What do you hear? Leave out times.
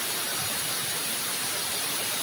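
Handheld angle grinder cutting into glazed ceramic wall tile along the joints, with a loud harsh grinding screech, to cut out wrongly laid tiles.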